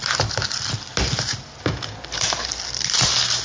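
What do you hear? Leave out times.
Plastic shrink-wrap torn off a sealed trading-card box and crinkled by hand, with the cardboard box handled.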